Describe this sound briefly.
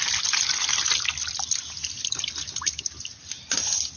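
Hands scooping and splashing in shallow muddy water, with water dripping and pouring off as handfuls of mud and weeds are lifted and thrown aside. It comes in irregular bursts with sharp little splashes between them.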